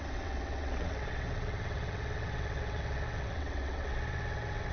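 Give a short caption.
Komatsu PC10-6 mini excavator's diesel engine running steadily while the machine tracks and works its hydraulics, the engine note shifting and stepping with the load. A few short, sharp knocks stand out over the steady running.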